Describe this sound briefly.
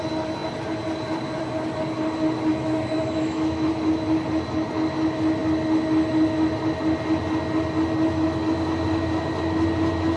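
Steel coil slitting line running: its drives and rollers give a steady mechanical hum with a thin high whine and a quick, even pulsing as the sheet feeds through the slitter and rewinds.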